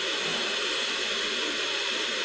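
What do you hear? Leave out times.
Blaupunkt BT-01 portable Bluetooth speaker's FM radio playing loud, even static hiss: untuned FM noise.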